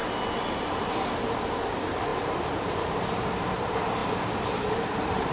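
Steady rumble and hum of an Otis Gen2 lift car travelling down its shaft.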